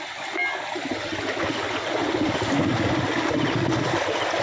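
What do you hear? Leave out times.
Water running and splashing steadily down a small channel over concrete and plastic sheeting, gradually getting louder.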